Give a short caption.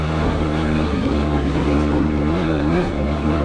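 2019 Honda CRF250RX dirt bike's 250 cc single-cylinder four-stroke engine ridden hard off-road, its revs rising and falling over and over with throttle and gear changes.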